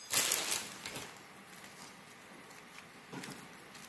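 Hands handling food at a kitchen counter: a brief soft rustle about half a second in, then quiet room tone with a faint low sound near the end.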